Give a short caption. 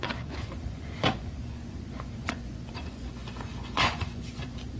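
A few faint clicks and knocks from handling.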